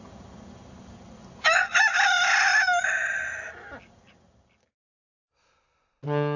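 A rooster crowing once, a single call of about two seconds with a brief break early in it, fading away.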